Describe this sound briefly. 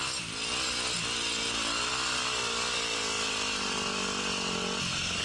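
Dirt bike engine heard from the rider's own bike, running under throttle over a rough trail and rising and falling in pitch as the throttle opens and closes.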